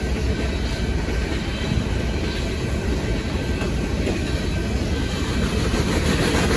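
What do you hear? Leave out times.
Empty steel gondola cars of a freight train rolling past steadily, their wheels clattering over the rail joints with a continuous rumble.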